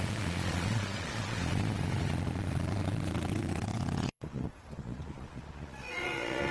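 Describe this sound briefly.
Freight train cars rolling along the track, a steady rumble with a low hum.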